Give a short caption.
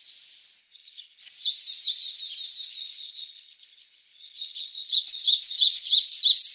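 Japanese tit singing.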